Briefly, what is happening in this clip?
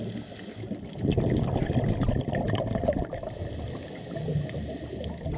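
Underwater sound of a scuba diver's regulator.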